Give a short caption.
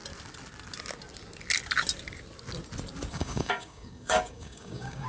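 Three eggs cracked one after another against the rim of a stainless steel bowl.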